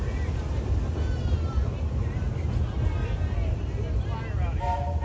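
Narrow-gauge steam locomotive, a 1907 Baldwin, running with a steady low rumble. About four and a half seconds in, its steam whistle sounds a held three-note chord.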